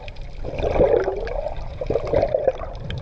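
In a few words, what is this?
water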